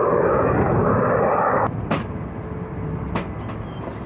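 Steady jet aircraft noise on a flight line, cut off suddenly about two seconds in. Two sharp clicks follow in the quieter remainder.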